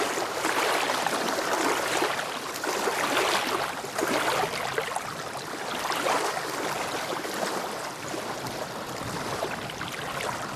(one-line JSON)
{"title": "Lac Butgenbach, Belgique - Small waves on the lake", "date": "2022-01-05 11:20:00", "description": "Windy snowy day.\nTech Note : Sony PCM-D100 internal microphones, wide position.", "latitude": "50.43", "longitude": "6.24", "altitude": "553", "timezone": "Europe/Brussels"}